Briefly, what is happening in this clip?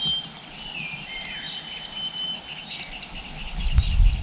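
Outdoor nature ambience.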